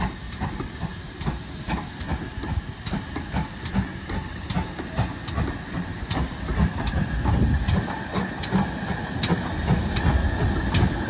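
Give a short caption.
GWR Manor-class 4-6-0 steam locomotive 7812 Erlestoke Manor working steam.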